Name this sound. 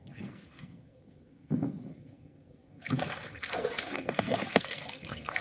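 wading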